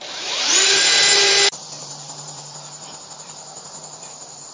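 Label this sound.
drill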